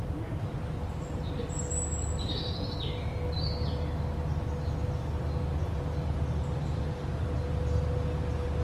вулиця Нагірна, Вінниця, Вінницька область, Україна - Alley12,7sound13natureconversations
Ukraine / Vinnytsia / project Alley 12,7 / sound #13 / nature - conversations